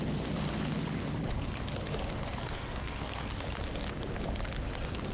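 Steady rain falling on the lake and the angler's gear, with scattered single drops ticking close to the microphone.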